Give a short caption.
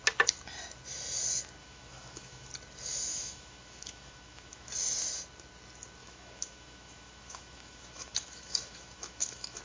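Close-up mouth sounds of someone eating fried chicken and rice by hand: chewing and biting, with many short sharp mouth clicks and smacks scattered throughout.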